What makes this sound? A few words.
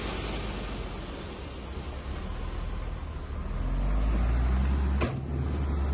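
heavy machinery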